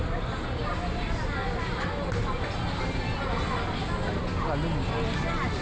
中山區桓安里, Taipei City - In the Street
Vendors, Walking through the market, Traffic Sound
Taipei City, Taiwan, 5 May 2014